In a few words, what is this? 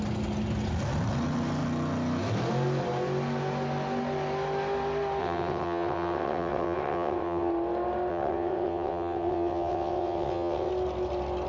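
drag car engine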